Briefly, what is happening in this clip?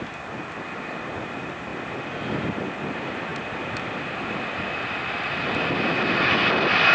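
Airbus A330 airliner's twin General Electric CF6 turbofan engines at takeoff thrust as it rolls down the runway and climbs past.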